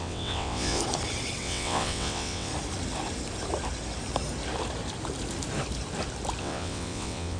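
Ultralight spinning reel being cranked to retrieve a lure, a light whirring with small clicks, over the steady trickle of a shallow creek. A sharp click at the very start, as the cast ends.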